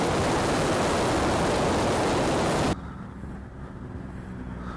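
Loud rushing wind and propeller noise picked up by a camera riding on an electric RC aerobatic plane in flight, which cuts off abruptly about three seconds in. The much quieter sound left after it is the plane's electric motor buzzing faintly from a distance.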